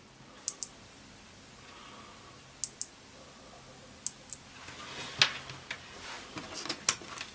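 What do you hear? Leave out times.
Irregular light clicks and taps, typical of hands handling small hard parts.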